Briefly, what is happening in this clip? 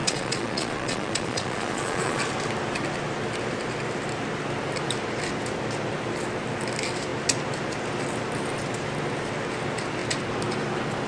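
Scattered light clicks and rattles of crumb topping being scooped from a plastic tub with a small plastic scoop and sprinkled onto a whipped-cream waffle, over a steady background hum.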